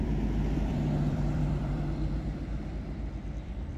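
Intercity coach's diesel engine running as it drives past, a steady hum that slowly fades toward the end.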